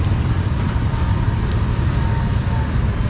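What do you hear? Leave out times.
Steady street noise: a constant low traffic rumble with a few faint clicks.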